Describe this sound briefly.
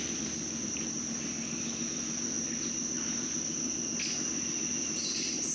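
Rainforest ambience: insects keep up a steady, high-pitched drone, over a low steady hum.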